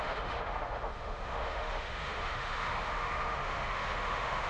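KTM 250 Adventure's single-cylinder engine running steadily under way, mixed with road and wind noise.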